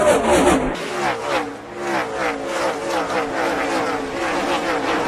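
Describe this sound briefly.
NASCAR stock cars' V8 engines running at speed, several engine notes rising and falling over one another.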